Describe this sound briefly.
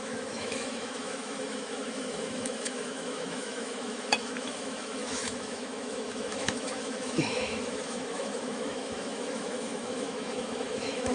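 A swarm of dwarf honey bees buzzing steadily around their nest comb as it is pulled out by hand, with a few faint clicks and scrapes.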